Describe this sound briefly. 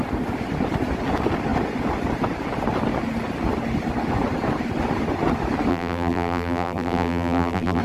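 Electric-hauled goods trains running side by side on parallel tracks: a steady rumble of wheels on rail with a steady locomotive hum running through it, and a few sharp clicks.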